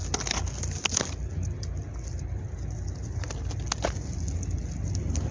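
Maple leaves and twigs brushing and crackling against the camera as it is pushed through the branches of a Japanese maple: a string of sharp little clicks, thickest in the first second and again near the middle, over a steady low rumble.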